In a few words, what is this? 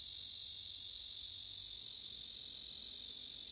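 cicada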